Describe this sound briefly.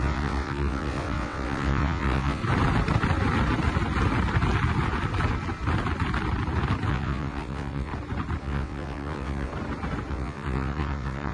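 Wind rushing over the microphone of a Yamaha MT-15 motorcycle at about 100 to 115 km/h.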